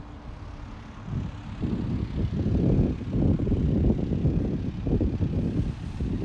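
Wind buffeting the microphone: a low, gusting rumble that swells from about two seconds in.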